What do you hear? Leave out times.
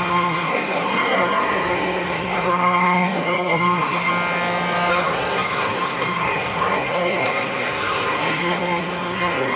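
1920 Torrington upright vacuum cleaner being switched on: a couple of faint clicks.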